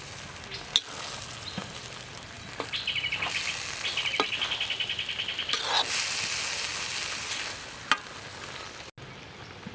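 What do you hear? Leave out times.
Stingray pieces and leafy greens sizzling in a wok, stirred with a spatula that scrapes and knocks against the pan now and then.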